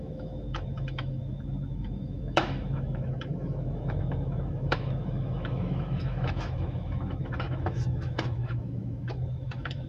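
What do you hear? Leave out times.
Acer Z1402 laptop's plastic bottom case being pried open with a pry tool: scattered sharp clicks and snaps as the case's retaining clips let go, over a steady low hum.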